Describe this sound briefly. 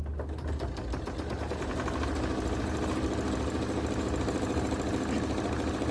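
Electric domestic sewing machine stitching a seam through fabric and batting in a fast, even run of needle strokes.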